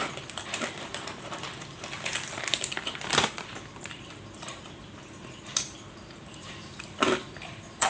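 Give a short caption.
A person chewing a crunchy snack close to the microphone.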